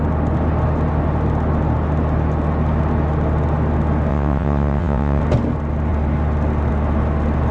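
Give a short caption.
Heard from inside the cabin, a big-turbo stage 3 Mitsubishi Lancer Evolution X cruises at a steady speed. Its engine drones evenly under tyre and road noise.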